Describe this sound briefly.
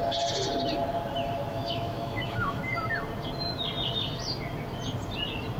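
A crow cawing.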